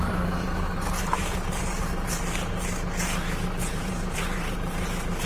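Steady low hum of an idling engine, with faint, repeated strokes of a stiff brush scrubbing a tyre.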